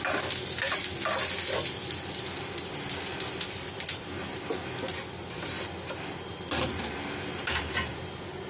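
Wooden spatula scraping and knocking against a frying pan as fried shallots, chillies and garlic are scooped out into a stone mortar: scattered clicks and taps, with two louder knocks late on.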